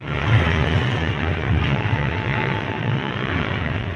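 A sharp click, then a steady background noise with no clear tones.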